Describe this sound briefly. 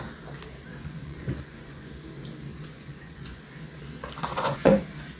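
A toddler eating at a table: soft, scattered mouth and chewing noises over a low steady room hum.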